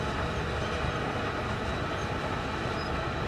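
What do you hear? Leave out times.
Shantui DH17 crawler bulldozer working soil: diesel engine running steadily while the steel tracks travel, the whole sound slowly growing quieter as the machine moves off.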